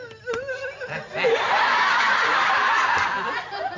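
People laughing: short snickers and giggles at first, then from about a second in, louder and fuller laughter from several people.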